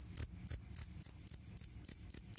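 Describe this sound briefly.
Male two-spotted field cricket (jangkrik kalung) singing, rubbing its raised forewings together.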